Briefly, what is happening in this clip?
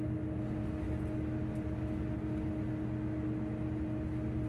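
Volvo B9TL bus's engine cooling fan running loudly with a steady, unchanging whine, over engine and road rumble as the bus travels at a steady speed.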